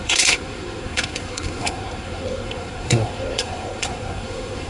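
Small steel bolts clicking against a ring magnet and the tabletop during a magnet test to tell stainless from plain steel: a few sharp clicks, the loudest about a third of a second in.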